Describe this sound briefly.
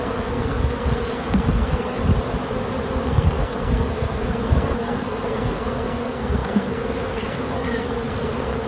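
Honeybee swarm buzzing in a steady hum around an open hive as its frames are moved, with a few faint ticks of frames being handled.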